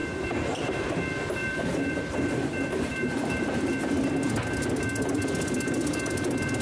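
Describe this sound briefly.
Loaded freight cars rolling past close by.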